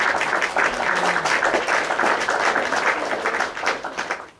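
Heavy black Ghostface costume robe rustling and swishing as its wide sleeves are swung about: a dense crackling rustle that stops suddenly near the end.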